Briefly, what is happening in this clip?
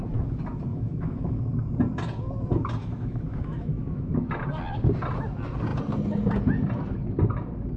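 Wiegand alpine coaster sled rolling down its steel tube track: a steady low rumble from the wheels with irregular sharp clacks from the track throughout.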